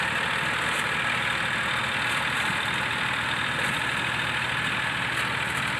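Massey Ferguson 1035 DI tractor's three-cylinder diesel engine running steadily, at an even level.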